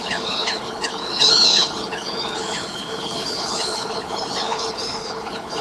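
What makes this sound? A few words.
goose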